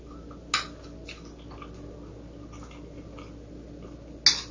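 Soft chewing with faint ticks of a metal fork and spoon on a ceramic plate, a sharp clink about half a second in and another louder one near the end.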